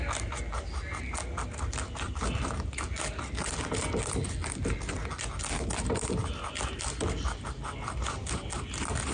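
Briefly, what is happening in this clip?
Two baby rabbits nibbling cabbage leaves: a fast, faint run of crisp crunching and tearing clicks as the leaves are bitten off and chewed.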